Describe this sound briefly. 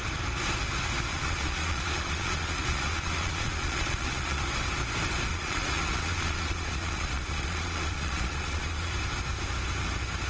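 Cessna 172 single-engine propeller plane in flight: its piston engine and propeller drone steadily and evenly, picked up by a camera mounted outside the cabin on the fuselage.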